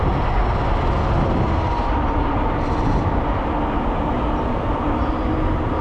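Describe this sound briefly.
Dualtron X Limited electric scooter riding fast on asphalt: steady wind rush on the microphone and tyre noise, with the electric motors' whine drifting up and down in pitch as the speed changes.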